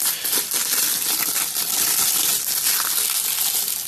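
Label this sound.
shrink wrap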